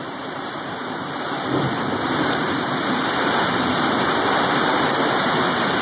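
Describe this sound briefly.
Heavy rain and strong wind in a thunderstorm.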